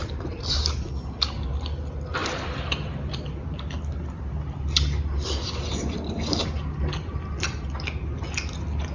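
People chewing and biting into steamed momo dumplings, with wet mouth sounds and smacks at irregular intervals over a low steady hum.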